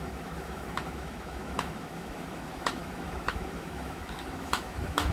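Sharp clicks or taps, seven or so, unevenly spaced about a second apart, over a steady low hum. Just before the end come a louder low rumble and a few clicks close together.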